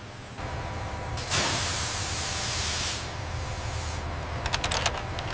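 Factory machinery ambience. A steady low machine hum sets in just after the start. A loud hiss follows, lasting about a second and a half, and a quick run of sharp clicks comes near the end.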